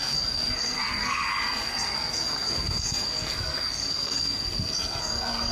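Outdoor daytime ambience: a steady high-pitched insect drone, with a short high chirp repeating about twice a second over it. Faint rustling about half a second in.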